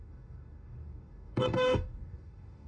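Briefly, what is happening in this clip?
Horns of several different Kia cars sounded by hand one after another: a series of short pitched honks, some single, some in quick pairs.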